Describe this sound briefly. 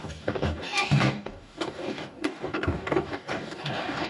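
Hand work on electrical cables and tools: irregular scraping, rubbing and clicking, with occasional louder knocks.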